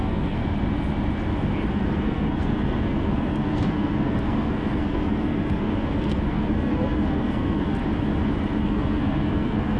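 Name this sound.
diesel locomotive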